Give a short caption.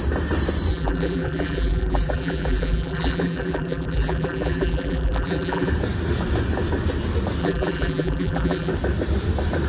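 Covered hopper cars of a frac sand freight train rolling past close by: a steady, loud rumble and clatter of steel wheels on the rails, with rapid clicking running through it.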